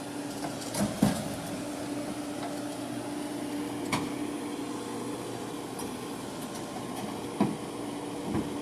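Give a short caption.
Heavy diesel engine running steadily with an even hum, from the truck or the excavator it carries.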